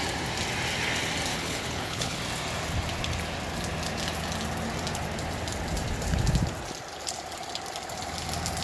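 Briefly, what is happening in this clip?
Steady rain falling in a rising southeast wind, over a low rumble.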